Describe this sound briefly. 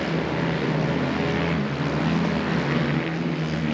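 Four racing quad bikes' engines running hard together on a dirt speedway track, a continuous loud engine din whose pitch keeps rising and falling as the riders throttle on and off.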